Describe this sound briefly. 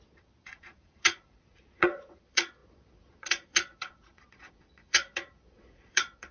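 Hope RS1 rear hub's spring-loaded pawls clicking over the ratchet teeth in the hub shell as the freehub body is turned slowly back and forth by hand, with no seal or grease fitted. A quick run of clicks comes first.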